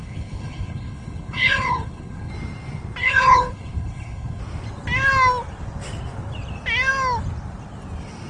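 Domestic tabby cat meowing four times, about every two seconds. Each meow lasts about half a second and rises slightly, then falls in pitch. The cat is complaining at being kept in a pet stroller.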